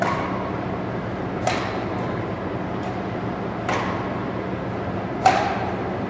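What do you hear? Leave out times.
Badminton racquets striking a shuttlecock back and forth in a rally.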